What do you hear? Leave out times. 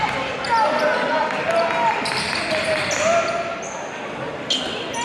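Live court sound of a basketball game in a gymnasium: the ball bouncing on the hardwood, sneakers squeaking as players cut, and scattered voices from players and spectators.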